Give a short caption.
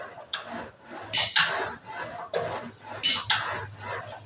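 A person's forceful exhalations.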